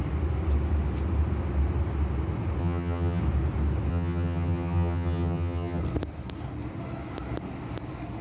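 Metro-Cammell M-Train electric multiple unit heard from inside the car as it pulls out of a station: a steady low rumble of the running train on the rails, dropping a little in level about six seconds in.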